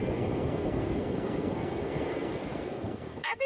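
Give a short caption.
Ocean surf washing up the shore and over wet sand.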